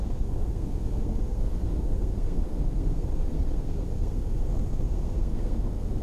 Soundscapes > Nature
Very beautiful park. Plenty of bird sounds arguably interrupted by large cargo boat ships traversing in the distance. #09:24 - Weird Sound! #09:40 - Weird Rumble! #10:00 - Bird Call 2 (DST), again #14:05 - Bird Call 7 (DST) #14:19 - Bird Call 7 (DST), again #17:54 - Bird Call 8 (DST) #18:03 - Edward the Fly #22:12 - Bird Calls Mix #00:53 - Bird Call 1 (MED) #01:09 - Edward the Fly #01:46 - Bird Call 2 (DST) #01:51 - Bird Call 1 (DST) #02:05 - Bird Call 3 (MED) #02:10 - Boat Continues Approaching #03:46 - Bird Call 4 (DST) #04:26 - Bird Call 5 (DST) #05:04 - Boat Gets Louder #05:38 - Bird Call 1 (MED) #06:58 - Me Walking Around (SORRY!) #07:08 - Bird Call 6 (MED) #07:23 - Bird Call 6 (MED) (CONT) #07:40 - Bird Call 7 (MED) (Same bird as 6?) #08:04 - Stupid Plane #08:42 - Long Bird Call Mix! #08:46 - Bird Call 8 (MED) #08:53 - Bird Call 1 (MED), again #09:05 - Bird Call 10 (MED) #09:48 - Bird Call 11 (MED) #10:21 - Bird Call 12 (MED) #10:29 - Bird Call 13 (MED) (Same bird as 13?)